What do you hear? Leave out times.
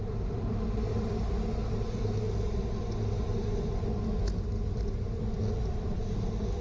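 Steady rush of wind over a bike-mounted action camera's microphone at racing speed, with road and tyre noise from the bicycle underneath.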